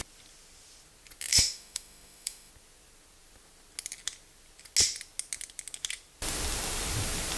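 Two sharp, scratchy strikes about three and a half seconds apart as a small flame is struck to light a strip of paper incense, with a few faint clicks between them. A steady hiss sits before and after this quieter stretch.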